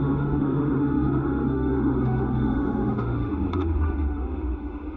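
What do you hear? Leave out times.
Engine of the vehicle carrying the camera, running steadily while driving.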